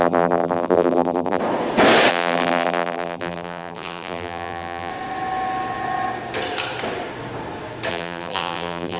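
A large 24-gauge sheet-steel panel rumbling and rattling as it flexes while being flipped and laid onto a sheet-metal folder's bed, with a sudden loud surge about two seconds in. Later comes a steady whine lasting about two seconds, then a few knocks as the sheet is positioned.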